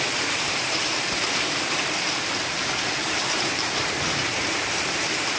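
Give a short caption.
Heavy hail and rain pelting down on a street, a steady dense hiss of ice pellets striking the road.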